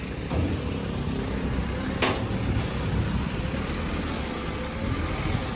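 Toyota forklift running under load, a steady low engine rumble that grows slightly louder, with a single sharp clank about one and a half seconds in.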